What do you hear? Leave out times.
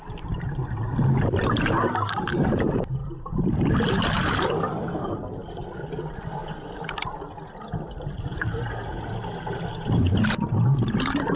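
Scuba diver breathing through a regulator underwater.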